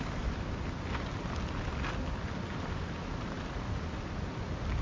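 A few brief rustles of nylon tent fabric being folded and pressed down by hand, over a steady rushing background noise.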